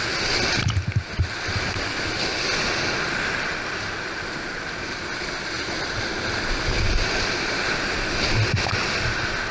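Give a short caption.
Rushing whitewater of fast river rapids heard close up from a kayak, a steady hiss of churning water. A few sharp knocks and splashes break through it.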